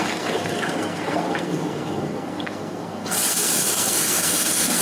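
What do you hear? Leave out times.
Kitchen tap running into a sink to rinse the salt out of soaked daikon and carrot for pickles.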